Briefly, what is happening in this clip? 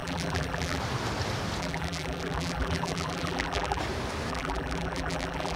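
Wind and choppy water, with the low steady drone of passing motor yachts' engines underneath.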